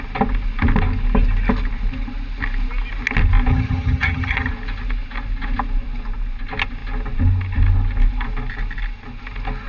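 Strong wind buffeting the microphone and water rushing and splashing along the hull of a racing keelboat sailing fast through choppy sea, with scattered sharp clicks and splashes.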